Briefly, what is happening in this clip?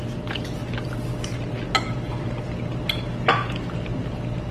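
Forks and cutlery clinking and scraping on dinner plates as people eat, with a few sharp clinks standing out, over a steady low hum.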